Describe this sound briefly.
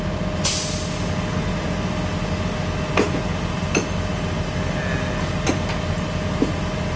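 Utility bucket truck engines running steadily, with a thin steady hum over them.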